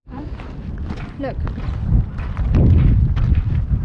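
Wind buffeting the camera's microphone: a rough, low rumble that grows loud from about halfway in, after a brief dropout at the very start.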